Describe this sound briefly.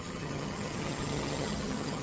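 JCB 3DX backhoe loader's diesel engine running steadily while the machine works through soft mud.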